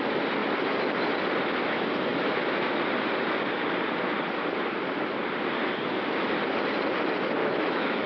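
Steady rushing of airflow over a camera mounted on a glider's wing in flight, with a faint steady tone underneath.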